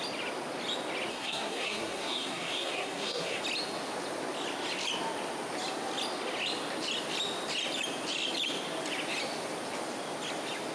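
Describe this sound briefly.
Steady outdoor background noise.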